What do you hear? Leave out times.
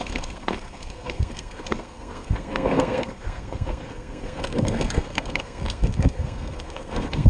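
Yeti SB6 mountain bike descending a dirt trail: tyres running over loose dirt and roots, with the bike rattling and knocking over the bumps and wind on the chest-mounted microphone.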